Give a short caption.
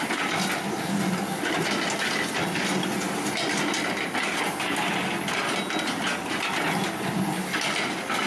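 Caterpillar 320D GC hydraulic excavator working: its engine and hydraulics run steadily under load while the steel bucket digs into, drags and spreads soil and rocks, giving frequent clanks, knocks and scraping.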